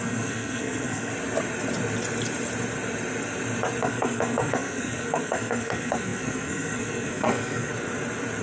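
Coconut milk pouring from a carton into a stainless steel pot of fish. It is followed by two quick runs of about six sharp knocks each as the emptied carton is shaken over the pot, then one louder knock.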